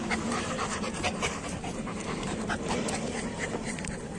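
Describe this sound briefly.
Long-haired German shepherd panting, with a few faint scattered clicks.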